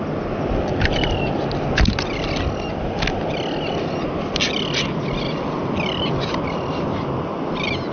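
Birds calling with many short chirps and clicks over a steady outdoor hiss. A sharp click a little under two seconds in is the loudest sound.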